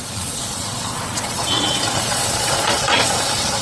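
Puri deep-frying in hot oil in a kadai: a faint, steady sizzle. About three seconds in there are a couple of light clicks, likely the wire strainer touching the pan.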